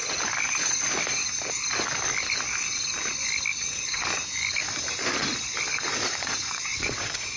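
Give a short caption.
Night chorus of frogs and insects in the Amazon rainforest: steady high-pitched trilling with rhythmic pulsed calls and a few faint clicks.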